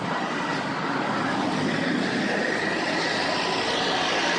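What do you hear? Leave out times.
Street traffic: a Volkswagen Transporter van drives past over a cobblestone road.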